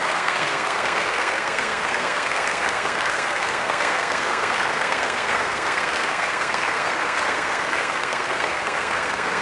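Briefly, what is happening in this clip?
Audience applauding in a steady, even round of clapping.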